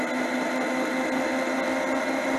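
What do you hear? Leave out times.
Yamaha MT-09's three-cylinder engine running steadily under way, its pitch rising slowly as the motorcycle gathers speed, over a steady hiss of wind and road noise.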